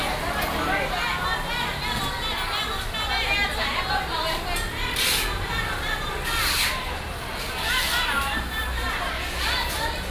豐原果菜批發市場, Taichung City - Vegetables and fruits wholesale market
Walking in the Vegetables and fruits wholesale market, Binaural recordings, Sony PCM D100+ Soundman OKM II